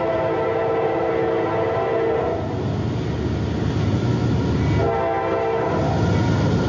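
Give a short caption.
Locomotive air horn sounding long chord blasts over the noise of a moving train, with wheels clacking on the rails.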